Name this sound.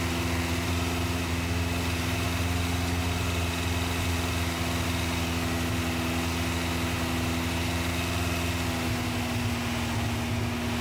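car engine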